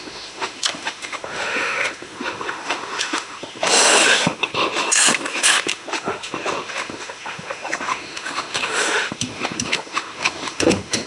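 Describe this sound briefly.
Two men eating banquet noodles with chopsticks from metal bowls.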